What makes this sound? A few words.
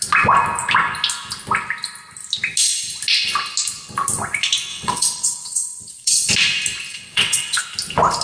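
water drip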